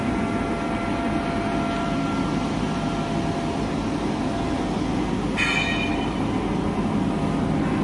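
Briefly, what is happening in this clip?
Tissue paper slitting and rewinding machine running: a steady mechanical noise with a low hum and a faint steady whine.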